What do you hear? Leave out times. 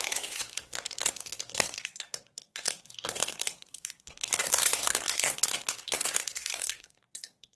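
Clear plastic bag crinkling and rustling as it is handled and pulled off a keyboard box, in bursts with a few short pauses.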